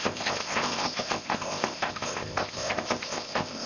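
Anchor rope being paid out by hand over the bow of a small boat, a run of irregular clicks and creaks with a few short squeaks.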